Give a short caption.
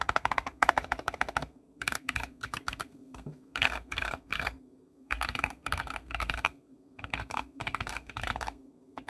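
Typing on an Ikki68 Aurora mechanical keyboard with Coffee Chip Ice Cream switches.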